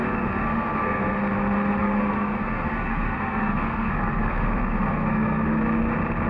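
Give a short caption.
Lamborghini Gallardo LP 570-4 Superleggera's V10 engine running steadily at moderate revs while the car drives, its note rising and falling gently with the throttle.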